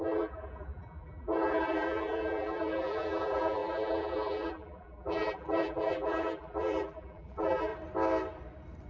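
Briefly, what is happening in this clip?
CSX freight locomotive's air horn sounding repeatedly for road crossings: a long blast, a short one, several long blasts.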